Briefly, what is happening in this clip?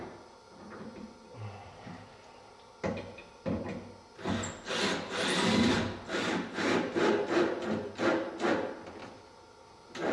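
Woodworking sounds on a plywood-skinned wing frame: several spells of a cordless drill driving screws through batten strips to pull the thin plywood skin down onto the ribs.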